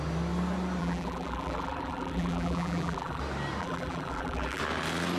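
DAF 95XF truck's inline-six diesel engine revving up and down several times as the truck drives past. About four and a half seconds in, a loud rushing noise joins and becomes the loudest sound.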